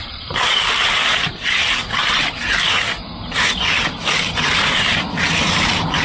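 A hand concrete-finishing tool scraping back and forth across the wet top of a freshly poured concrete wall, in about ten short strokes that start about half a second in and stop near the end. This is the floating and edging of the top, done once the concrete has stiffened enough to bring the cream up. A bird's short falling chirp repeats between the strokes.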